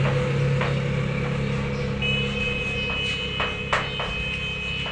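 Chalk tapping and scraping on a blackboard as a word is written, with a few sharp taps, the sharpest about three and a half seconds in. From a little before halfway a steady high two-note tone sounds alongside, over a low steady hum.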